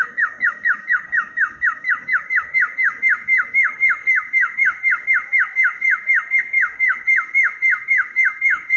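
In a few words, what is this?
cockatiel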